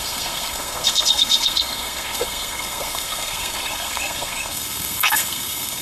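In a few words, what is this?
wood pieces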